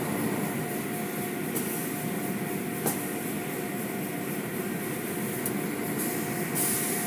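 Automatic car wash running: a steady rush of water and foam spraying and pouring over the car, with cloth wash strips slapping against it. It is heard muffled from inside the car, with a faint steady hum from the wash machinery and a single light knock about a third of the way in.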